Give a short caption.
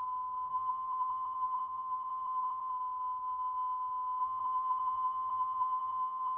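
Steady 1 kHz line-up test tone that accompanies colour bars: one unbroken pure beep at a constant level, with a faint low hum beneath it.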